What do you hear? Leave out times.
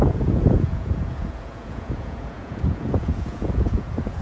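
BMW 430i (F33) convertible's folding hard-top opening and stowing into the boot.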